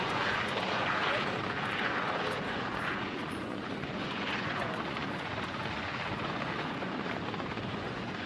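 Aircraft engine running steadily, loud and even, with no sharp changes.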